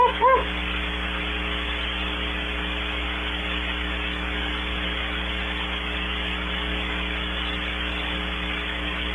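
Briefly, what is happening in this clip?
Very distant great horned owls hooting, boosted and distorted in processing.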